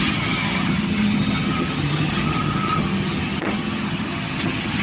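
Steady low machine hum with one sharp knock about three and a half seconds in.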